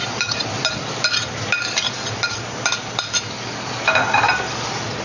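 Metal spoon scraping chopped peppers off a ceramic plate into a stainless steel mixing bowl: a run of sharp clinks, about two to three a second, each with a short ringing tone.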